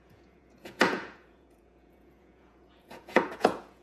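Kitchen knives cutting through raw potatoes and knocking on a wooden cutting board: one sharp knock about a second in, then two more in quick succession near the end.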